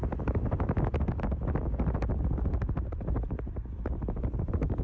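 A car driving on a gravel road with the side window open: a loud, steady low rumble of wind buffeting the microphone and tyre noise, with many sharp clicks and pops of loose gravel under the tyres.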